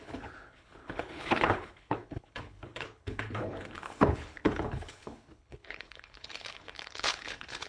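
Cardboard kit box handled: irregular thuds and scraping as it is moved and reached into, then crinkling plastic parts bags near the end.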